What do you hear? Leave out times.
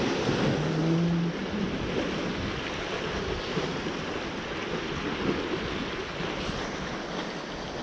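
Sea waves washing against shoreline rocks, with wind buffeting the microphone.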